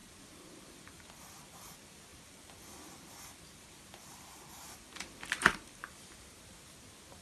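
Pencil sketching on sketchbook paper: faint, short scratchy strokes, then a few sharp clicks about five and a half seconds in.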